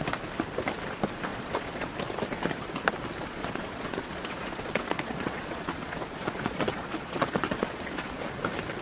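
Steady heavy rain falling on hard surfaces, a continuous hiss full of many sharp individual drop ticks.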